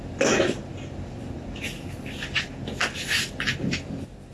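A plate set down over a stainless-steel bowl of cut bottle gourd, a single sharp clatter about half a second in. Scattered light knocks and rustles of kitchen handling follow.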